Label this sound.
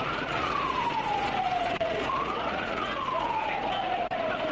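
siren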